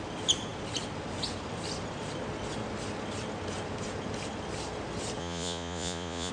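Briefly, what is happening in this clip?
Hand rubbing over paper pressed onto a raised sign to take a rubbing.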